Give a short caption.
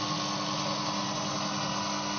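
Adept CIM Centre benchtop CNC milling machine cutting a block of blue foam: the spindle runs with a steady whine.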